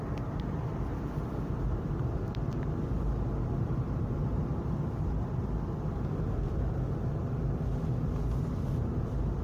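Car driving along a road, heard from inside the cabin: a steady low engine and tyre noise, with two faint sharp ticks, about two and a half seconds in and near the end.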